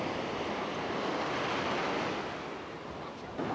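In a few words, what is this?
ocean waves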